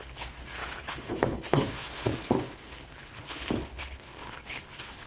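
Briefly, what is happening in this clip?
Slime mixed with foam beads being kneaded and squeezed by hand: faint, irregular squishing with crackly pops from the beads.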